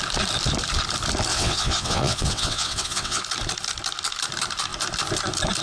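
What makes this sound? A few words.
paintball marker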